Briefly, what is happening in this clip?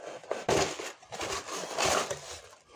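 Cardboard box being opened by hand: rustling and scraping of card.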